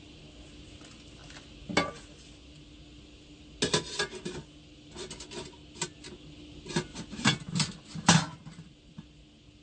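A metal camping pot's lid and wire handle being handled on a portable stove: a dozen or so sharp clinks and knocks, scattered at first and bunching together near the end. A steady low hum runs underneath.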